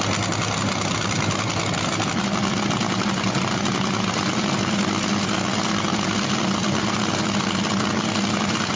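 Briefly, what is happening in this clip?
Top Fuel dragster's supercharged nitromethane V8 running steadily.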